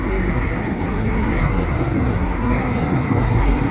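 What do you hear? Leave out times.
Street traffic: the steady engine and tyre noise of motor vehicles on the road, growing gradually louder as a vehicle approaches.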